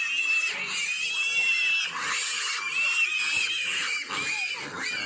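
Pigs squealing, many high-pitched overlapping squeals from a pen of piglets at feeding time, squealing for their food.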